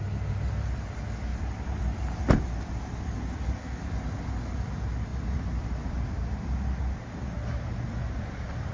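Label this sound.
truck door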